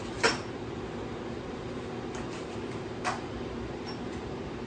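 Two light clicks of hard parts knocking together, about half a second in and again about three seconds in, as wagon wheels and hardware are handled, over a steady low room hum.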